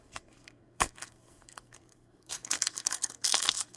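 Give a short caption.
Foil wrapper of an Upper Deck hockey card pack being torn open and crinkled.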